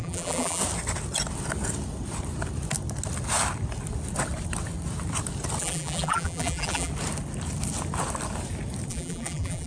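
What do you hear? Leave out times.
Close handling noise of a plastic water pipe being worked by hand: scattered scrapes, knocks and clothing rustle, over a steady low hum.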